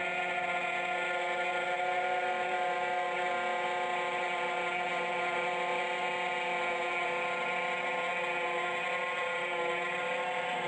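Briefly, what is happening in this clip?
CNC gantry milling machine's spindle driving an end mill through stainless steel, a steady whine of several high tones over cutting noise.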